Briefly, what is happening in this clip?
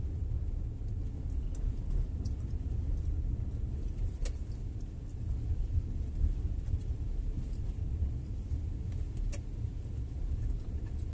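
Car driving on a wet road, heard from inside the cabin: a steady low rumble of engine and tyres, with a few faint clicks.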